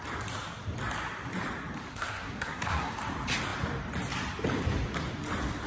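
Table tennis ball being struck by bats and bouncing on the table in a rally: a steady run of short sharp clicks, about two or three a second.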